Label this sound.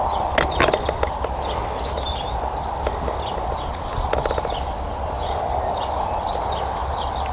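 rifle bolt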